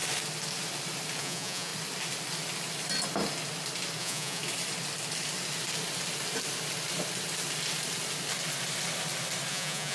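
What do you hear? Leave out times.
Food sizzling steadily in a frying pan on a gas stove.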